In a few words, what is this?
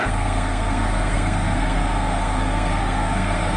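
motor grader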